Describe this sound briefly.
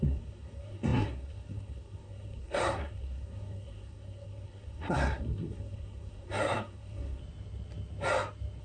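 A man's hard breathing under exertion.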